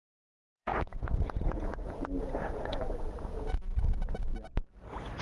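Silence for about a second, then loud wind rumble on an outdoor camera microphone, broken by many sharp knocks from the handheld camera being moved.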